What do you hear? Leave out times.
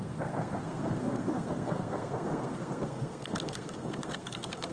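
Thunderstorm ambience: rain patters faintly.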